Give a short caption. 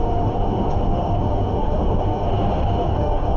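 Steady low rumbling background noise, with no speech over it.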